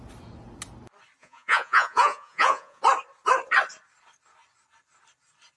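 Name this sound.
dog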